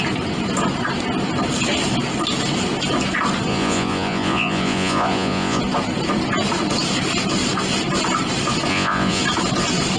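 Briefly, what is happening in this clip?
Small cloth rag being dipped and squeezed in a bowl of warm water, with drips and splashes, and rubbed wet along a wooden strip to wash off old grime. Faint, with scattered small clicks and wet sounds.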